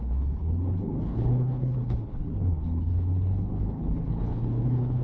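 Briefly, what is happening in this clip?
Citroen C3 Picasso's 1.6 HDi four-cylinder turbodiesel accelerating hard through the gears of its five-speed manual. The revs climb and fall back several times as it shifts up.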